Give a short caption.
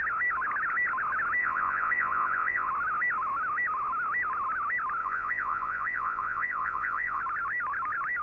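Shortwave digital-mode audio from an Icom IC-R8600 tuned to Shortwave Radiogram: an MFSK picture transmission being received.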